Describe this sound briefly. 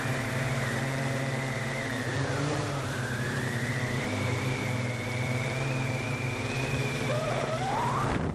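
Multirotor drone's electric motors and propellers buzzing with a steady whine and its harmonics. The pitch rises and falls several times as the motors change speed while it manoeuvres, with a rush of air noise underneath.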